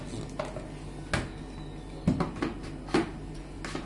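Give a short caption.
Steel mixer-grinder jar and its lid being handled on the base, giving a run of sharp knocks and metallic clinks.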